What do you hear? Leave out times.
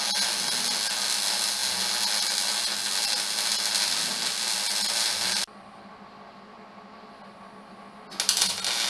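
Wire-feed (MIG) welder arc crackling steadily as a bead is run on a steel axle truss.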